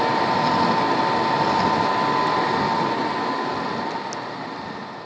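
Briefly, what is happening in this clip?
Milling machine cutting the teeth of a spiral bevel crown gear.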